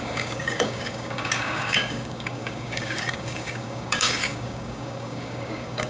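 Metal spoon stirring ground spices into vegetable oil in a ceramic bowl, with a few sharp clinks of the spoon against the bowl, the loudest about four seconds in.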